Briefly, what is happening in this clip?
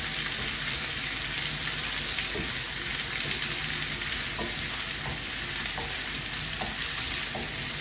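Sliced onions sizzling in hot oil in a stainless steel frying pan while being stirred with a wooden spatula, with a few faint taps of the spatula; the onions are being fried down towards golden brown for a curry base.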